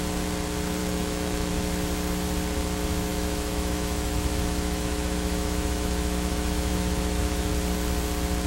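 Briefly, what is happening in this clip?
Steady electrical mains hum with a faint hiss, unchanging throughout; no motorcycle engines are heard.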